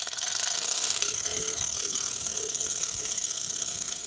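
Sewing machine running at a steady, fast stitching speed as it sews a seam through cotton suit fabric, starting abruptly.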